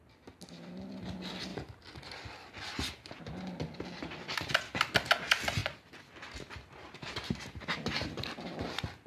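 Bengal kitten growling low while holding a feather wand toy in its mouth: possessive play growling over prey. About halfway through comes a quick run of sharp clicks and scrabbling on the wooden floor, the loudest part.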